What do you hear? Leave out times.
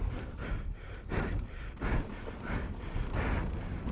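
Wind buffeting the microphone of a camera on a downhill mountain bike at speed, over the rumble and rattle of the bike and its tyres on a dry dirt trail, with irregular louder surges.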